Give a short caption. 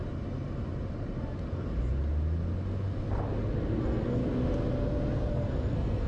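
Car waiting at a traffic light with a steady low rumble of engine and street noise.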